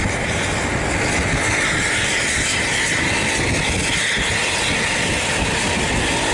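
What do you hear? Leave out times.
Steady, loud rushing hiss of road travel.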